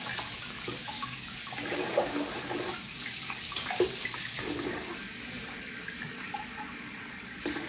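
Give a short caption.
Tap water running into a bathroom sink, with irregular splashing as shaving lather is rinsed off the face.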